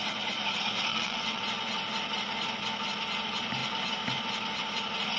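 Tsunami 2 sound decoder in an HO scale GP7 model locomotive playing a diesel prime mover idling steadily through the model's small speaker, the locomotive standing still.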